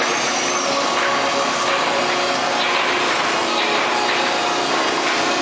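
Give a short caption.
Selco two-ram baler system running, its steel slat conveyor carrying loose waste paper and cardboard up to the baler: a loud, steady mechanical drone with a steady hum and light, irregular clatter.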